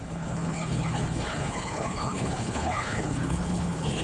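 A large truck's engine running steadily close by, amid road traffic noise, with people's raised voices in the background.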